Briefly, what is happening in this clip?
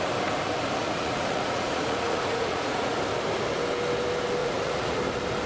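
Steady cabin noise of a military patrol vehicle driving at night: engine and road noise with a steady whine running through it.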